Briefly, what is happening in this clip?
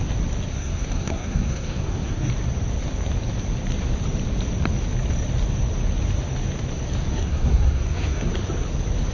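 Light rain dripping on an umbrella and the wet leaves around it, with scattered sharp drop ticks.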